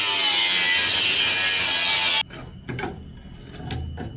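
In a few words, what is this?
angle grinder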